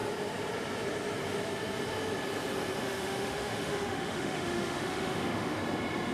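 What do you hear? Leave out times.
JR East E3 series Tsubasa coupled to an E2 series Yamabiko Shinkansen pulling in at a platform and slowing down.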